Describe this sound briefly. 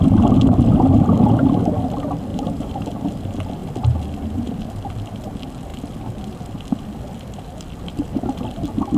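Underwater scuba recording of a diver's exhaled regulator bubbles, two exhalations.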